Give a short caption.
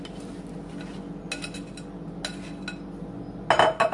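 A plastic serving spoon scraping and tapping against a bowl and a baking dish as soaked stuffing is scooped out and spread, in irregular clicks and knocks.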